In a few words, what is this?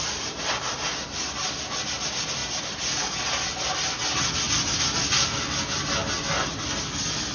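scrubbing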